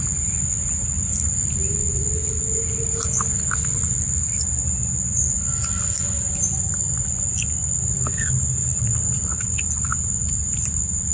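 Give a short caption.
A young macaque eating ripe mango: scattered wet chewing and lip-smacking clicks. A steady high-pitched insect drone runs underneath.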